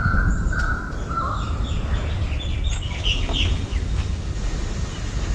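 Australian magpie calling: clear pitched notes about half a second in, then higher notes midway, over a low steady rumble.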